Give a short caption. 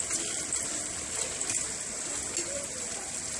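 Almond briouats frying in a pan of hot oil: a steady, fairly quiet sizzle with scattered small crackles and pops.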